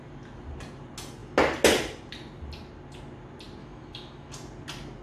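A run of small clicks and light taps, with two louder, noisier ones close together about one and a half seconds in.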